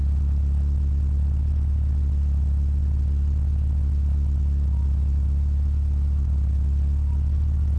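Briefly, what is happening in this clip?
Fiat Spider's twin-cam four-cylinder engine idling steadily while warming up, a loud, even low hum heard from inside the car.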